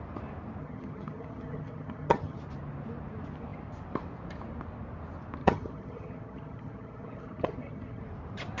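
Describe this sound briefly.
Tennis rally on a hard court: sharp pops of the ball off racket strings and the ball bouncing on the court.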